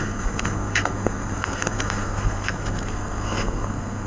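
About a dozen sharp, irregularly spaced clicks over a steady low hum.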